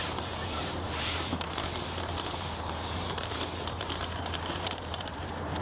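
Steady outdoor ambience: an even hiss over a constant low rumble, with a few faint scattered ticks.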